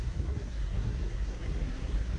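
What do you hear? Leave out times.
Strong wind buffeting the camera's microphone over open sea: a loud, steady low rumble that flickers with the gusts.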